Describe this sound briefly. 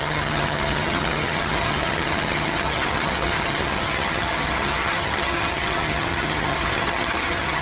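Countertop blender: a run of clicks and knocks as the jar and lid are handled.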